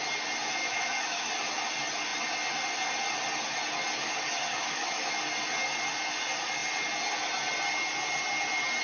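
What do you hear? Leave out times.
Handheld hair dryer running steadily with a faint high whine, blowing warm air over a French bulldog's damp coat to dry it after a bath.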